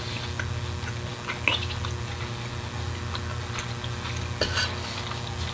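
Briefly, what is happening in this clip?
A man chewing a bite of a steak sub sandwich, with soft, irregular clicks of the chewing over a steady low hum.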